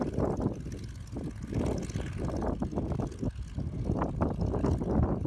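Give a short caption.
Radial engine and propeller of a 1941 Stearman biplane running at taxi power, with an uneven, fluctuating sound.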